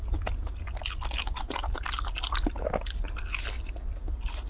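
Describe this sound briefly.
Close-miked mouth sounds of a woman biting and chewing soft flat cakes topped with powder and syrup: a dense, irregular run of small clicks and smacks, with a steady low hum underneath.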